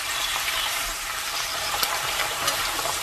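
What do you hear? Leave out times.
Fish cakes, onion, bell pepper and carrot sizzling in a nonstick wok, with a wooden spatula stirring and scraping them and small ticks and taps throughout.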